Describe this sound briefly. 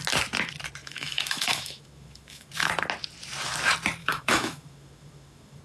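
A bar of soap's printed wrapper being handled, crinkled and torn open.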